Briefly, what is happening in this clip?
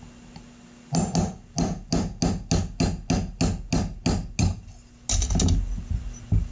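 Small hammer tapping a punch against the steel frame of an old top-break revolver: sharp metal taps in quick runs.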